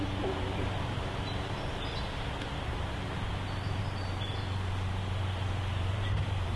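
Outdoor park ambience: a steady low rumble with faint bird chirps now and then, and a single soft knock about six seconds in.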